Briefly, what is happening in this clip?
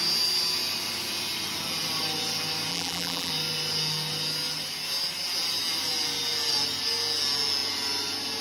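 A power tool running under load, cutting through a metal padlock, its motor pitch wavering slightly as it bites.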